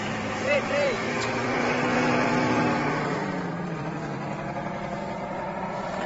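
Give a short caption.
Small motor droning overhead, the engine of a powered paraglider.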